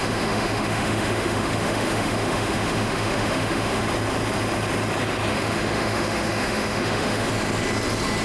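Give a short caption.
Helicopter engine and rotor noise heard from inside the passenger cabin, loud and steady throughout, with a thin high whine running above it.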